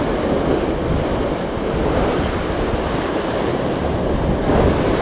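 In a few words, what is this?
ocean waves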